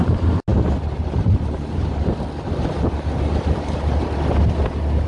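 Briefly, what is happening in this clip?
A small fishing boat's outboard motor running under way, a steady low drone, with wind buffeting the microphone and water rushing past the hull.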